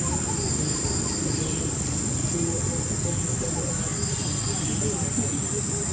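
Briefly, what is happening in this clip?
Steady, high-pitched drone of insects.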